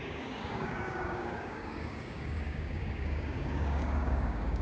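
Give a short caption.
Road traffic on a street: a city bus and cars drive past, their engine hum and tyre noise swelling and fading as each one passes.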